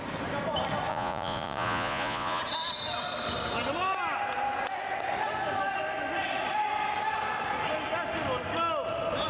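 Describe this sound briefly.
Basketball game in a gym: the ball bouncing on the hardwood floor and many short, high sneaker squeaks as players run and stop, with indistinct voices of players and onlookers echoing in the large hall.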